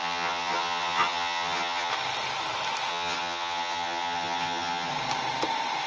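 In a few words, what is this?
hair dryer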